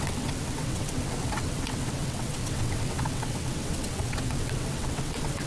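Computer keyboard and mouse clicking at irregular intervals, over a steady low hum.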